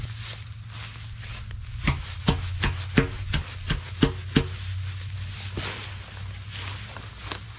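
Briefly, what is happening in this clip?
Dry, overgrown grass rustling and crackling as it is trampled and pushed aside on foot.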